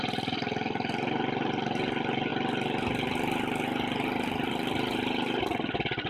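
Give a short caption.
The small single-cylinder engine of a 1961 Ariens 10ML-35 snowblower runs steadily at one speed on fresh oil and gas. It sounds healthy, though the owner thinks the untouched carburettor may be gunked up and could be set to run smoother.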